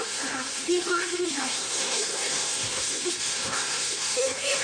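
A sponge scrubbing baking soda around a stainless steel sink basin in repeated rubbing strokes, with a voice in the background.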